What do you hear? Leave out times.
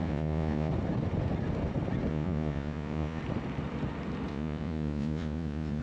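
1965 Bentley S3's V8 engine under way while driving.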